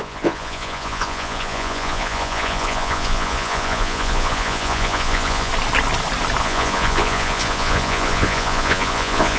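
Batter-coated potato pieces deep-frying in hot oil: a steady sizzle dotted with constant small crackles, growing slightly louder as it goes.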